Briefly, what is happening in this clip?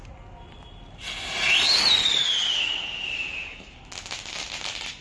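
Coronation whistling rocket taking off with a rush and a shrill whistle that rises sharply.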